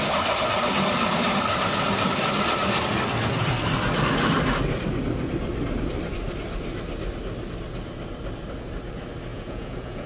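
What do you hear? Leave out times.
High-pressure water jets of a Futura SSA touchless car wash spraying the car, heard from inside the cabin. The spray comes and goes in passes as the gantry moves over the car.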